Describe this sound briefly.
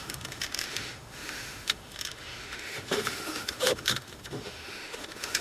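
Irregular small clicks and snaps of plastic as a screwdriver is worked along the Traverse's master power-window switch and its plastic bezel to free the switch from its tabs, over a faint low hum.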